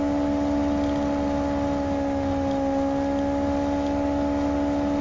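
Steady background hum made of several held tones, one low and a few higher ones close together, unchanging throughout.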